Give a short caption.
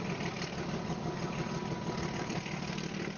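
Diesel-electric engine of a YDM4 locomotive running steadily under way, with the mechanical rattle of the moving train.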